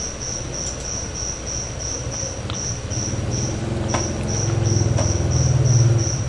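A cricket chirping steadily in faint background, an evenly pulsing high chirp, with a low hum swelling and fading between about three and a half and five and a half seconds in and a few faint clicks.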